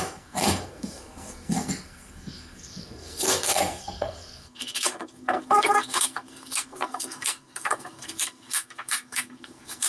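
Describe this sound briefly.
Kitchen knife chopping pumpkin and carrot on a wooden cutting board: irregular sharp knocks of the blade striking the board, some in quick runs.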